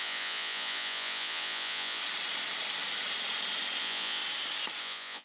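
Cordless drill running steadily as its bit drills a hole into the pressed-in end cap of a barbell sleeve, the hole that will be tapped for a quarter-20 thread. There is a short click near the end, and the drill then stops abruptly.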